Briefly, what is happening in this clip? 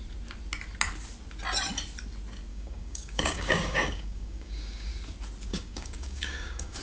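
Close-miked chewing of food, mixed with a metal fork clinking and scraping on a plate. A few sharp clinks stand out at irregular moments among the softer crackly chewing.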